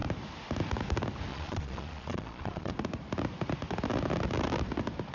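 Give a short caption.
A large aerial fireworks display.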